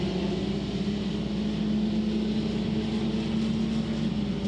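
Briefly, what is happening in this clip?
A pack of front-wheel-drive race cars running hard around a dirt oval, their engine notes wavering up and down as they go through the turns.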